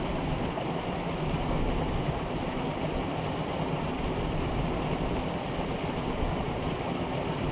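Small waterfall spilling over rocks into a stream pool: a steady rush and splash of water.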